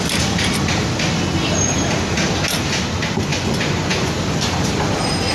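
Scattered light clicks and clinks of a metal bowl and spoon being handled while grated coconut is put onto putu, the sharpest about two and a half seconds in, over a steady rushing background noise.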